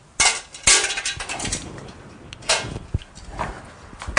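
Metal film reels and spools being handled in a projection booth: a series of sharp clanks and knocks, the loudest about half a second in.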